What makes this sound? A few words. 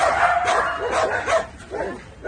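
dog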